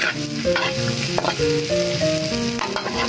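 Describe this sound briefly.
Pieces of fried pork, onion and garlic sizzling in hot oil in a pan while being stirred, with spatula scrapes and clicks against the pan.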